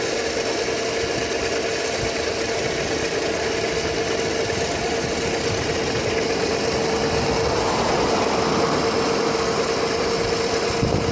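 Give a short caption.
Electric scooter riding along: a steady motor whine holding one pitch, under wind rushing over the microphone and tyre noise.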